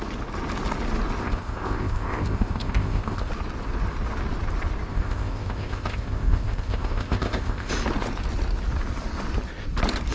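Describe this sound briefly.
Enduro mountain bike descending a rough trail: wind buffets the mounted action camera's microphone, with tyre roar and the rattle of the bike, and a few sharp knocks from impacts with rocks and roots.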